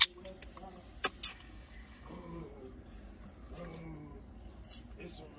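Four sharp clicks and knocks inside a parked car's cabin, two close together at the start and a quick pair about a second in, over a low steady rumble.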